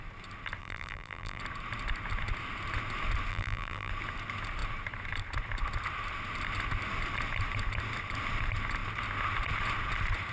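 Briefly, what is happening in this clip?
Downhill mountain bike ridden fast over a rough forest trail: the bike clatters and knocks over roots, rocks and ruts, over the constant rush of tyres on loose dirt and wind rumble on the helmet-mounted camera.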